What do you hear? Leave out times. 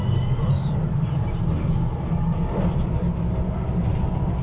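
Inside a Van Hool NEW AG300 articulated bus: six short, evenly spaced beeps of the door-closing warning.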